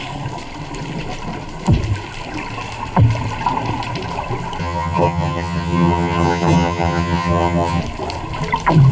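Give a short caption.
Muffled underwater bubbling and gurgling of scuba divers' exhaled regulator bubbles, heard through a GoPro's waterproof housing.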